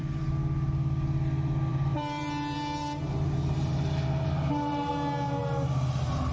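WDP4D diesel locomotive approaching with its engine running, sounding two horn blasts of about a second each, the second sliding slightly down in pitch as it reaches the crossing. The coaches then rumble past.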